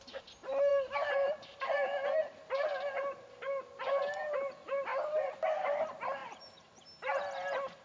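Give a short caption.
Beagles baying on the trail of a cottontail rabbit they are running.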